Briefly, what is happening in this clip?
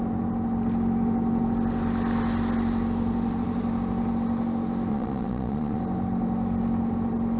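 A sailing yacht's auxiliary engine running steadily at constant speed, a low even drone, with faint wind and water noise.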